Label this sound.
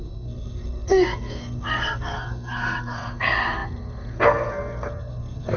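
dog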